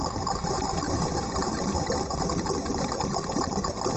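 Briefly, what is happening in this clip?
Underwater noise heard through a diving camera's housing: a scuba diver's exhaled bubbles gurgling in long bursts.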